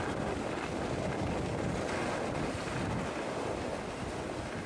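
Wind buffeting the microphone: a steady rushing noise with irregular low rumbling.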